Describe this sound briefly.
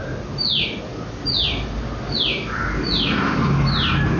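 A bird calling faintly.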